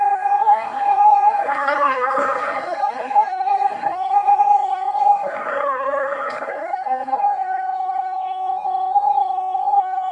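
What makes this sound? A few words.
siren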